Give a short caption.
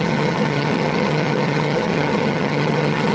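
Dixie Chopper zero-turn mower running steadily at speed with its engine humming.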